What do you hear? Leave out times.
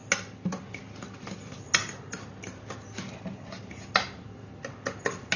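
Fork whisking an egg mixture in a stainless steel bowl, its tines clinking and scraping against the steel in quick, irregular clicks.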